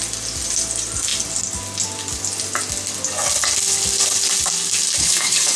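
Hot oil sizzling and crackling in a frying pan with a tempering of mustard seeds, urad dal and green chillies. About three and a half seconds in, chopped red onion is tipped into the oil and the sizzle grows louder, then it cuts off suddenly near the end.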